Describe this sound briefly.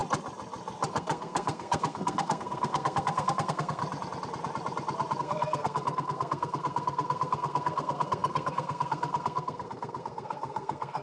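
Vintage kerosene tractor engine just after starting.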